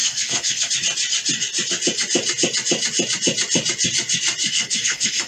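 Battery-powered Flippity Fish cat toy flopping on a tile floor, its tail slapping and rubbing the floor in a rapid, steady rhythm of several beats a second.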